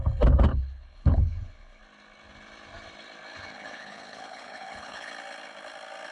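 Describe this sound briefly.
Echo CS-280TES two-stroke chainsaw idling steadily.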